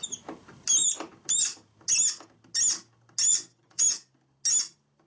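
Eight rhythmic high-pitched squeaks, about one every two thirds of a second, starting about half a second in, from parts rubbing as the concrete saw's air filter assembly is worked back together; the squeaking sounds like a bunch of seagulls.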